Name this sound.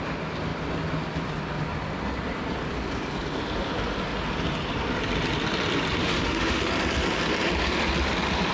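model train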